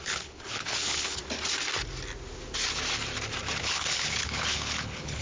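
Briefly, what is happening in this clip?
Old paper documents rustling and crinkling as a gloved hand shuffles through and turns over a pile of loose sheets.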